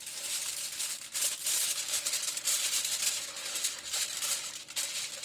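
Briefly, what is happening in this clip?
Aluminium foil crinkling and crackling as it is folded and pressed around a tamal.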